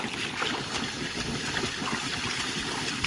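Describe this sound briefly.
Ripe paddy stalks rustling and crackling as they are gathered and cut by hand, with scattered short clicks and the slosh of feet in muddy paddy water, over a steady hiss.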